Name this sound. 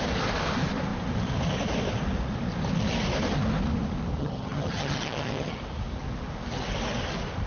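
lake waves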